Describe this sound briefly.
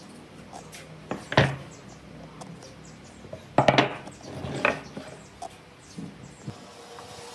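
Electric power tools working wood.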